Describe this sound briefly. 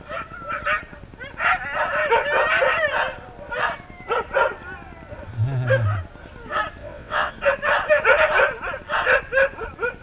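A team of harnessed sled dogs barking and yelping, many dogs at once in overlapping short calls, excited as they wait to run.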